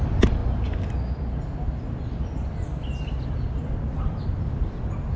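Outdoor lakeside park ambience: a steady low rumble under a few faint bird chirps, with a sharp click just under half a second in.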